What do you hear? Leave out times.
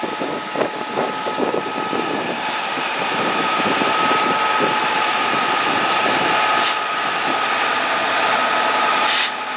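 Class 66 diesel locomotive's EMD two-stroke V12 engine working hard as it hauls a container train.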